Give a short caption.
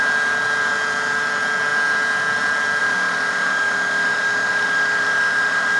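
SilverCrest stand mixer's motor running steadily with a constant whine, beating cake batter while flour is added gradually.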